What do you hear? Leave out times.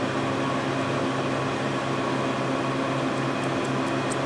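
Steady machine hum with a low drone and several fixed tones, unchanging throughout, and a few faint, light ticks.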